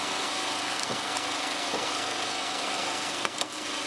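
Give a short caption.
A small engine running steadily, with sharp cracks and snaps of a car windscreen being cut and broken by a hand tool.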